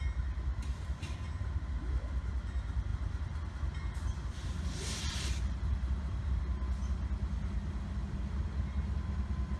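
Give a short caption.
A diesel-hauled freight train of covered hopper cars rolling past.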